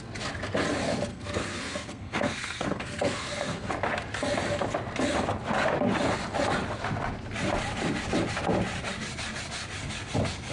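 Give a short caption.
A handheld corded power tool runs steadily, cutting through drywall.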